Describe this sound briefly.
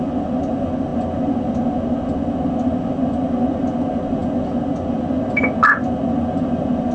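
Steady electrical hum inside the driver's cab of a Hamburg S-Bahn electric train standing at a platform.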